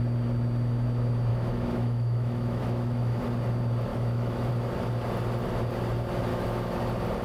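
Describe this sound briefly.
Cessna 182's six-cylinder piston engine and propeller going to full power for the takeoff run.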